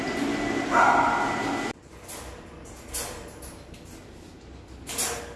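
A grooming dryer blowing steadily while a dog barks over it, cut off abruptly about one and a half seconds in. After that only quiet room sound with two brief knocks.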